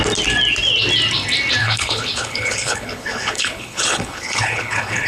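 Close-up eating sounds of chicken curry and rice eaten by hand: wet squelching and smacking as the fingers work the saucy chicken, then biting and chewing on a chicken drumstick. The loudest sound is a wet squelch right at the start.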